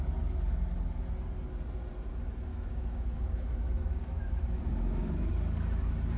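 Kia Towner mini truck's engine running on a swapped-in 250cc motorcycle carburetor, heard from inside the cab as the truck pulls away and drives off. A deep, steady rumble with a faint engine note above it and a few light clicks near the end.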